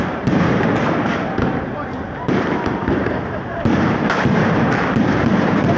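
Aerial firework shells bursting: a run of sharp, irregular bangs, the loudest about half a second in and coming closer together after about four seconds, over a steady background of crowd chatter.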